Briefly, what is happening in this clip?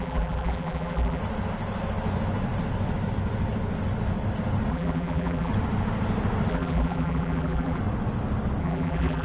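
Semi-truck diesel engine idling steadily close by.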